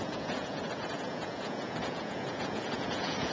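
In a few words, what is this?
wind and surf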